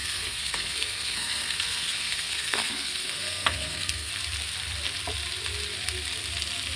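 Sliced green capsicum, carrot and onion sizzling steadily in oil in a non-stick frying pan. A few light scrapes and taps come from a wooden spatula as the vegetables are stirred.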